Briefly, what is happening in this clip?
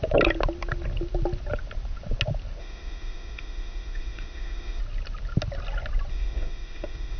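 Underwater sound picked up by an action camera held below the surface.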